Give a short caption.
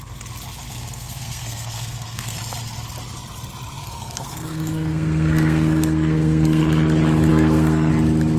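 Small electric motor of a toy RC boat running on the water, a faint steady whir over water noise.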